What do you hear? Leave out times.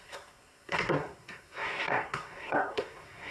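Steel cabinet scraper rubbed flat against abrasive paper in short hand strokes to fold back its old burr.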